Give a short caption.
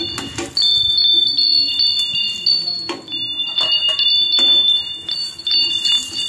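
Chimes ringing over and over in light, high notes at a few fixed pitches. Beneath them, eggplant omelettes sizzle faintly in oil, and a spatula clinks now and then against the stainless pan.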